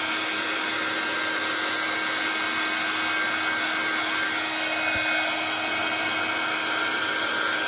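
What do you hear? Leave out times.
Handheld heat gun blowing steadily, a loud even rush of air over a steady motor hum.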